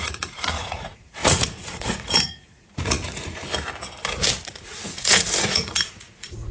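Pizza wheel cutter rolling through a charred pizza crust against a wooden board: crunchy crackling and scraping in two runs of strokes with a brief pause between. About six seconds in, this gives way to a low steady hum.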